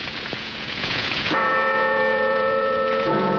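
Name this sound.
church bell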